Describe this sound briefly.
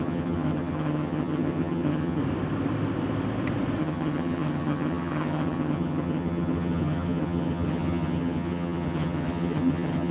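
Steady road noise inside a moving car: engine and tyres running on pavement.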